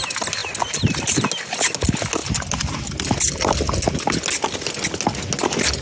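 A ridden horse's hooves clip-clopping on a packed dirt path at a walk, a quick irregular run of sharp hoof strikes.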